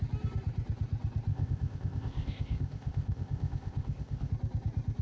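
Motorcycle engine running steadily with a slow, even exhaust beat, about eight pulses a second.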